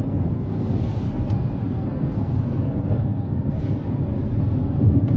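Steady low rumble of road and engine noise inside a Kia's cabin while driving at highway speed.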